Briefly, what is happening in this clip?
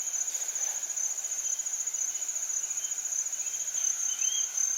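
Insect chorus.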